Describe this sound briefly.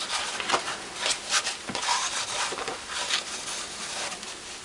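Pages of a large-format comic album on natural matte art paper being turned by hand.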